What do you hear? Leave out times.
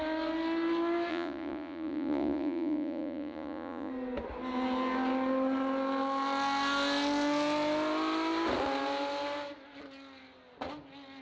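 Track racing cars, a Porsche 935 and a Lamborghini race car among them, passing at speed. Their engines rev up and drop repeatedly, with brief breaks at the gearshifts.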